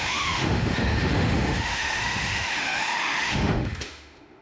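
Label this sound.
drone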